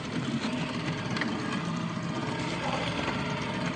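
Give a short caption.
Fishing boat's engine running steadily.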